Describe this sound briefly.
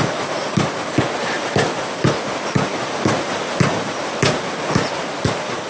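Adidas Tango 12 football being juggled on the foot.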